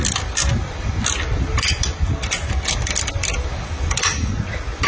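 Ratcheting wrench clicking in short, irregular runs while the swing-tensioner bolt is tightened to put tension on the supercharger belt, with a louder metal click near the end.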